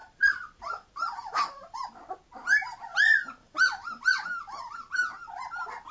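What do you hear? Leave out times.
A litter of three-week-old Entlebucher Mountain Dog puppies being very noisy: many short, high puppy cries overlapping without a break.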